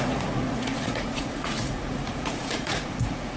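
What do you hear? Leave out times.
Tarot cards being dealt and laid down on a table one after another: faint soft taps and flicks of card on card.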